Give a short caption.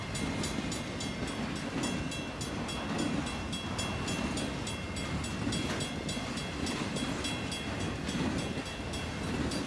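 Freight cars of a long train, container cars among them, rolling steadily past a grade crossing: a continuous rumble of wheels on rail with faint clickety-clack, and several steady high ringing tones above it.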